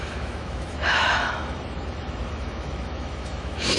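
A woman's breathing: one long audible breath about a second in, and a short sharp breath just before the end, both faint over a low room hum.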